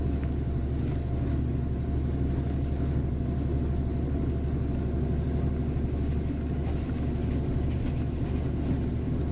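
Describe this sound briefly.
Steady rumble of a train in motion, heard from inside a carriage.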